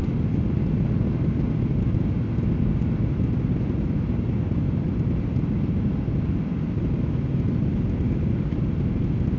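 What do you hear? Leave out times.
Steady low rumble of engine and airflow noise inside a jet airliner's passenger cabin during the approach, with the wing flaps extended.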